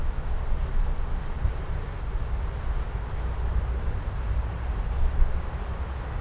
Soundscapes > Nature
Golena San Massimo riverbank loc1
Soudscape on riverbank in Golena San Massimo Recorded with zoom H1
nature-sound, nature-ambience, river